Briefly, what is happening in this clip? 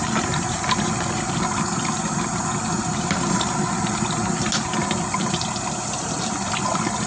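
Water running steadily from a sink faucet while hands rinse something under the stream.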